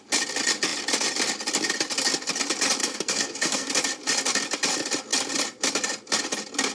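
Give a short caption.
A few light clicks as the door of a toy Tide washing machine is shut.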